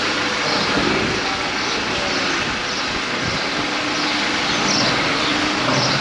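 A van's engine running at low revs as it creeps slowly up a narrow lane close ahead, a steady low drone.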